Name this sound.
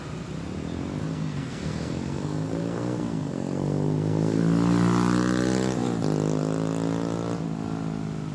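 road traffic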